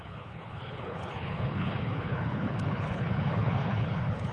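Airbus A320 jet engines on a landing roll-out just after touchdown. Their low rumble and rush swell to a loud, steady level over the first two seconds as reverse thrust builds.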